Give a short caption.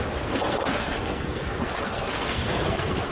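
Sea waves washing onto the beach.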